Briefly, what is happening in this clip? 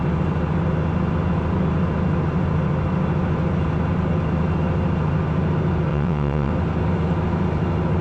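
International Harvester 1486 tractor's six-cylinder turbo diesel running steadily at working revs, heard from inside the cab.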